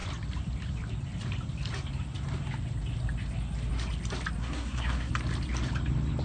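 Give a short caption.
Water sloshing and trickling in a metal basin as a water snake is washed by hand, with many small scattered splashes and clicks.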